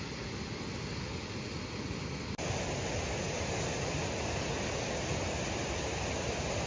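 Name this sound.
rushing water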